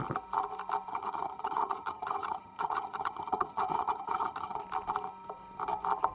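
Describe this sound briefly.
Computer keyboard typing in quick runs of keystrokes with short pauses between them.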